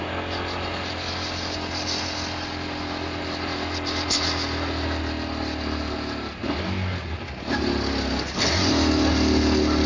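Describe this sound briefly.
Vehicle engine and road noise heard from inside the cabin while driving.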